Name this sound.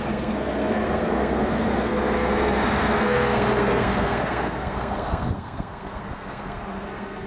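jet engine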